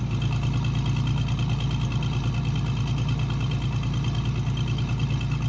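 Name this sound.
engine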